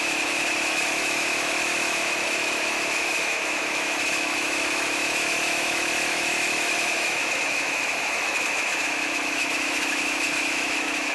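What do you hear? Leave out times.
Quad bike engine running on a dirt track.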